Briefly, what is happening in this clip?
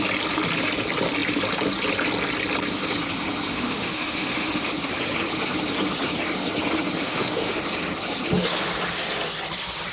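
Tap water running and splashing steadily into a stainless steel sink bowl while a T-shirt is rinsed of bleach by hand.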